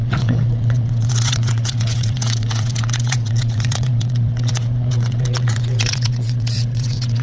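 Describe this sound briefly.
Foil wrapper of a Pokémon booster pack crinkling and tearing in many short, irregular crackles as hands struggle to rip it open, over a steady low hum.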